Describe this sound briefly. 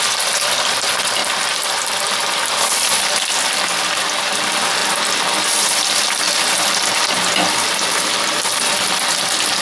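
Poha cutlets deep-frying in hot oil in a steel kadai: a steady, dense sizzle full of fine crackling, with a few sharper pops.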